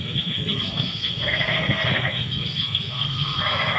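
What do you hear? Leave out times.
A frog chorus after rain.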